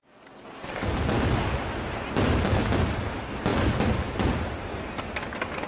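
Aerial fireworks display: shells bursting in a dense run of low booms and crackling, with several sharp reports about two and a half to four and a half seconds in. The sound fades in from silence just under half a second in.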